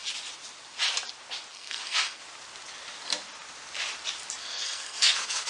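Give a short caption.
A brush scrubbing quickly against carved oak as dark wax is worked into the crevices with its tip, in rapid repeated strokes.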